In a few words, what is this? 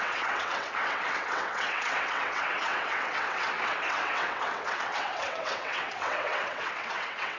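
applause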